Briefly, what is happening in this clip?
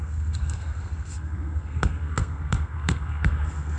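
Hammer striking the head of a sharpened wooden stake, driving it into the soil.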